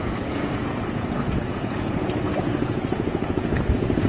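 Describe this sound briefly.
A boat engine running steadily, a low drone with a fine even pulse, with wind on the microphone.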